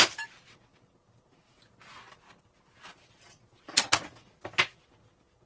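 Steel straightedges and a square being picked up and slid across a plywood sheet, with short scrapes and clatters and a few fainter scratches; the loudest comes about three and a half seconds in.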